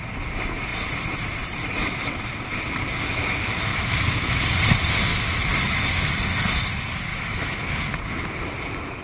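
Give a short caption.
Rushing noise of a snowboard run: the board sliding and scraping over packed snow, with wind buffeting a chest-mounted camera.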